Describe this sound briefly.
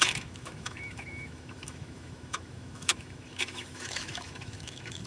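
Scattered sharp clicks and light metallic rattles of fishing rods, reels and rigged tackle being handled as baited drag lines are put out, over a faint steady low hum.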